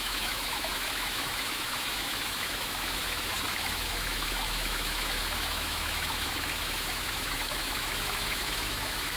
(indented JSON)
{
  "title": "石觀音坑, Gongguan Township - Small stream",
  "date": "2017-09-24 16:44:00",
  "description": "Small stream, traffic sound, Binaural recordings, Sony PCM D100+ Soundman OKM II",
  "latitude": "24.54",
  "longitude": "120.87",
  "altitude": "107",
  "timezone": "Asia/Taipei"
}